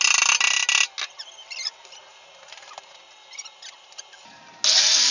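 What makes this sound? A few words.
angle grinder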